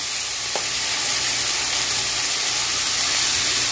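Sliced sausage, zucchini noodles and spaghetti sizzling in a hot frying pan, a steady hiss, with one light click about half a second in.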